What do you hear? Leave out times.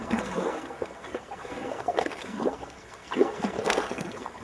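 Small lake waves lapping and splashing, with frequent irregular short splashes.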